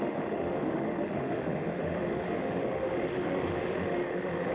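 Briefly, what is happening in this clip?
Freight train of autorack cars rolling past steadily: a continuous loud rumble and rattle of steel wheels on rail, with faint steady ringing tones over it.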